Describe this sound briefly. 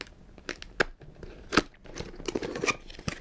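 Product box and its packaging being opened by hand: irregular tearing, crinkling and sharp clicks.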